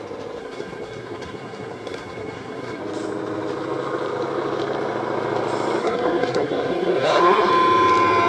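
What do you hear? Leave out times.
Sound decoder of a model Class 59 diesel locomotive, heard through its small speaker.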